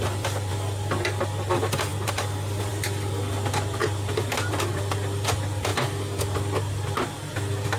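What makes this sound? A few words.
printer casing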